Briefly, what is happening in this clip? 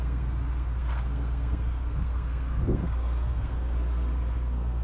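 Steady low drone of an engine running at an even idle, without revving.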